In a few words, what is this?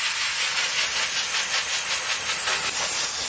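spray gun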